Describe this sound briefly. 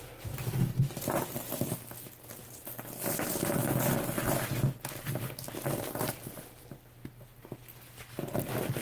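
Hands squeezing, crumbling and sifting a dry lemon-scented cleaning powder of crushed baking soda, Comet and chalk, giving soft crunching and pouring rustles that come and go in irregular handfuls.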